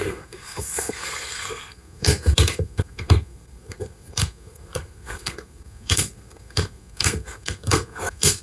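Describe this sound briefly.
Plastic Lego bricks clicking and clacking as they are handled and pressed together, in irregular clusters of sharp clicks with quieter stretches between.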